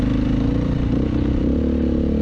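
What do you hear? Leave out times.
Dirt bike engine running while riding over rough rocky ground.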